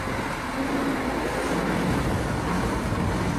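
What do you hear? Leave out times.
Caterpillar 6015B hydraulic mining excavator working: its diesel engine running under load.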